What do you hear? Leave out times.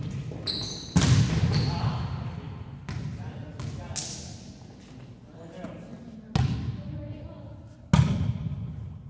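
A volleyball being hit back and forth in a rally.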